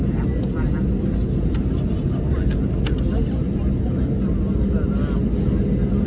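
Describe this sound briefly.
Airliner cabin noise while taxiing: a steady, loud low rumble of the engines and rolling aircraft with a constant hum, heard from inside the cabin.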